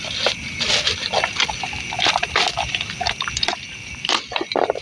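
Irregular sharp clicks, taps and rustles of a hand handling small objects among dry leaves and a cloth on the ground, with the loudest clicks a little past the middle.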